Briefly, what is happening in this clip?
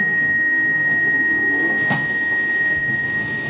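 Stockholm Metro C14 train standing at a station, sounding its door-closing warning.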